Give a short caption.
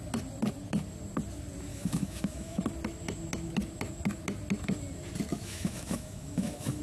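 Flies buzzing close by.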